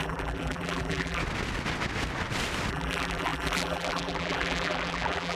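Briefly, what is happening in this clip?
Wind rushing over the microphone of a camera moving fast along a road: a loud, steady rush with no engine note standing out.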